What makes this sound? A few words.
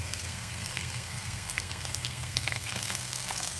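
frying food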